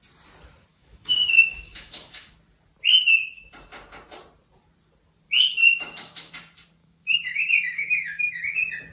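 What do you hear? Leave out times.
Cockatiel whistling over and over.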